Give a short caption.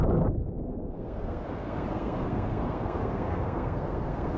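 A river in major flood pours over a low-head dam, with turbulent white water churning right at the microphone in a steady, loud rush.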